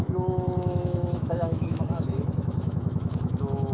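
Motorcycle engine idling close by with a fast, even pulse, fading just after the end. A man's voice with drawn-out vowels sounds over it.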